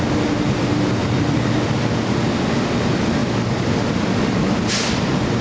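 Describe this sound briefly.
Machinery inside the deck house of the Silver Spade, a Bucyrus-Erie 1950-B electric stripping shovel, running with a loud, steady din and a low hum while the deck swings.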